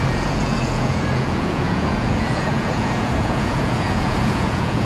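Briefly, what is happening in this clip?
Steady road traffic noise.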